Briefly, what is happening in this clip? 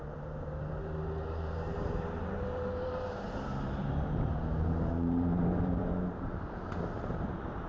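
City street traffic at an intersection.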